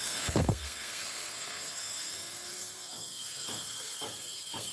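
Metalworking in a workshop: a steady hiss with one loud knock about half a second in and several lighter knocks in the second half.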